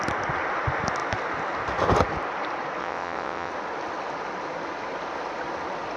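Rushing river water running over rocks, a steady hiss, with a few short knocks and a louder bump about one and a half seconds in.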